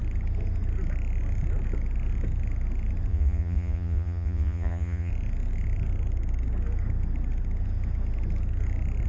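Steady low rumble of a fishing boat's engine running.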